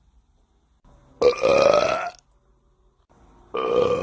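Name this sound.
burp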